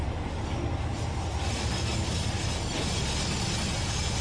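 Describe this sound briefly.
Kyoto Tango Railway KTR8000 diesel railcar pulling slowly into the platform.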